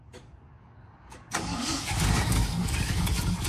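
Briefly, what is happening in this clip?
1980 Ford 700 truck engine running.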